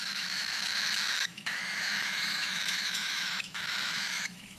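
Baby cockatiel's food-begging call: a long, noisy, continuous call, broken by three short pauses, the sign of a hungry chick wanting its hand-feeding formula.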